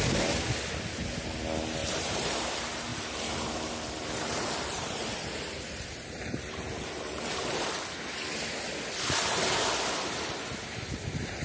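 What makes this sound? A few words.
wind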